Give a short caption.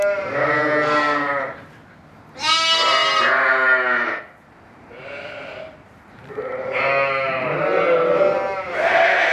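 Young lambs bleating over and over.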